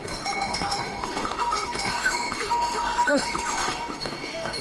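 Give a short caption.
Bells on a passing riding pony's harness jingling, over the voices of people on the path.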